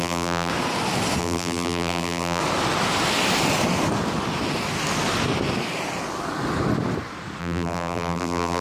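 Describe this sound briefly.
Race convoy of cars driving past close by, a continuous rush of engines and tyres.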